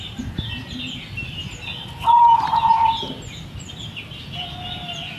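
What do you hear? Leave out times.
Zebra dove (perkutut) cooing.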